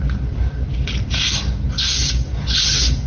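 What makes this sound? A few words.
marker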